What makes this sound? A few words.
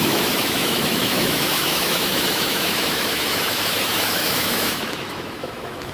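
water spray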